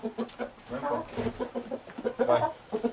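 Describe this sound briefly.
Domestic chickens clucking: a continuous run of short, low clucks.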